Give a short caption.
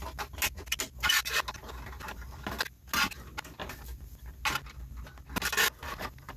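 Irregular small metal clicks, taps and scrapes as an Allen key loosens the CPU heatsink bolts on a 2010 Mac Pro's dual-CPU tray and the heatsinks are worked loose and lifted off.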